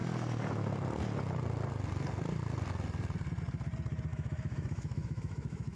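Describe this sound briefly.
Neptune 125 motorcycle engine running through an aftermarket Thai-made muffler, idling and blipped on the throttle again and again. Its pitch rises and falls with each rev.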